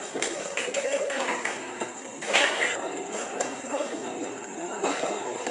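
Tennis racket strikes on the ball during a doubles rally: several sharp hits a second or more apart, the loudest near the middle, over the chatter of onlookers.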